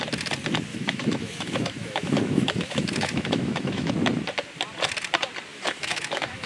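A pair of draft horses walking on a paved towpath, their hooves clip-clopping in a quick, uneven run of sharp clicks that stand out more clearly from about four and a half seconds in as the horses come close.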